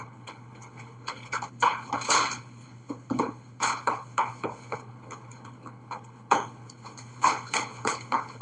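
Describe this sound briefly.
Location sound of raw chase-scene film footage playing back: irregular knocks, clicks and clatter over a faint steady low hum.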